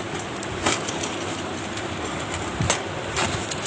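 Corrugated cardboard box being cut open with a utility knife and pieces torn off by hand, with a few short sharp snaps and crackles over a steady background hiss.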